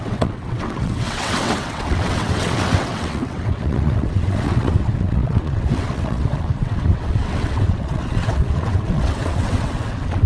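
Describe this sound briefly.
Wind buffeting the microphone over the rush of seawater along a moving boat's hull.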